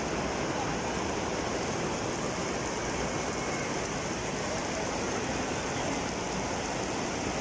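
Rain pouring down steadily onto a wet stone courtyard, an even unbroken hiss.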